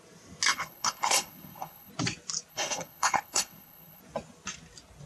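A scattered series of quiet clicks and knocks from a metal lens-and-clamp assembly being picked up and handled, the sharpest knock about one and a half seconds in.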